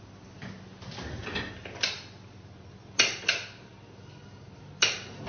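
Trial lenses being handled and slotted into a trial frame: softer handling noise, then four sharp clicks, two of them close together, between about two and five seconds in.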